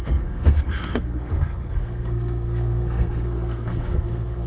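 Outboard motor running steadily, heard from inside the boat's cabin as a low hum, with a few short knocks in the first second.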